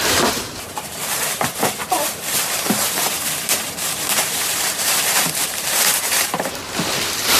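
Clear plastic poly bag rustling and crinkling as it is handled and pulled open around a backpack, with several sharp crackles and a longer burst near the end.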